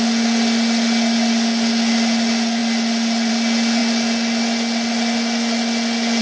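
Chicago Power Tools flex shaft grinder running at a steady speed, a steady hum with a faint high whine, as its diamond-coated bit grinds a hole into fused glass under water.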